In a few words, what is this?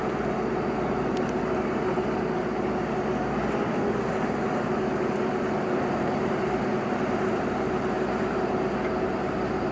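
boat engine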